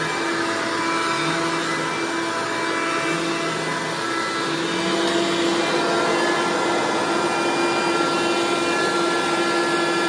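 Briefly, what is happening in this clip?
Eureka Bravo upright vacuum cleaner running on carpet.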